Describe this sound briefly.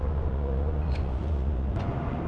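Heavy diesel trucks idling close by, a steady low hum mixed with road and traffic noise; the pitch of the hum shifts a few times.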